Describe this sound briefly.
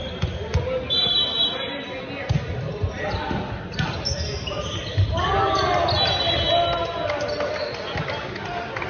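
Indoor volleyball rally in a large, echoing gym.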